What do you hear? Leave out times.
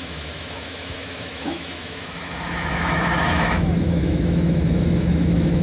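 Peppercorn A2 steam locomotive standing in steam, hissing steadily.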